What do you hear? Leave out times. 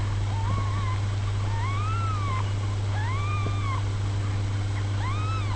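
Newborn kittens mewing: about six short, high-pitched cries that rise and fall, over a steady low hum.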